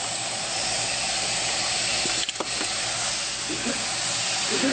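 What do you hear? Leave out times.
Pneumatic hand-held clip setter gun installing push nuts (self-retaining expansion nuts) into a plastic instrument-panel sub-structure.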